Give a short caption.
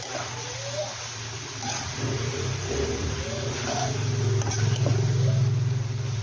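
A spatula stirring and scraping macaroni in a metal pan.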